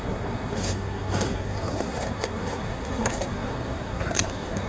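A cat crunching dry kibble from a plastic tub: faint, irregular clicks and small rustles over a steady low hum.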